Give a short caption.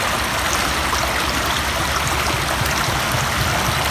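Small shallow creek running over rocks: a steady, continuous babble of rippling water.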